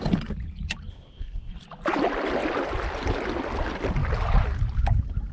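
Kayak on the water, heard from inside the hull. A few sharp knocks and clicks are followed, about one and a half seconds in, by a loud rush of splashing water lasting two to three seconds.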